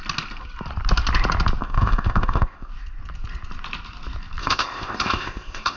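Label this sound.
paintball game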